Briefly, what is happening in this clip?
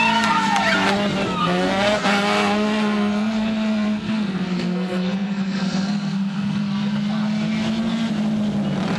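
Small race cars' engines running hard at high revs on a dirt autocross track, one loud held engine note that drops in pitch a few times, as at gear changes or lifts.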